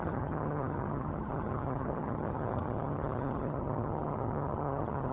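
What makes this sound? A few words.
wind noise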